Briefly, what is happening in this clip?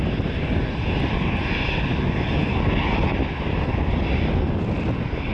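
Airbus A320's twin turbofan engines running as it taxis and turns on the runway: a steady rumble with a whine on top.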